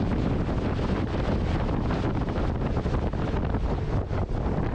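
Motorboat running at speed, with heavy wind buffeting the microphone over the engine and water rushing past the hull.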